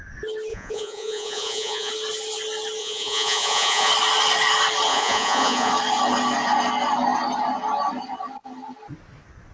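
Wood lathe running with a steady whine while a 3/8-inch spindle gouge rounds the spinning wooden blank, a cutting hiss that grows louder about three seconds in and stops near the end.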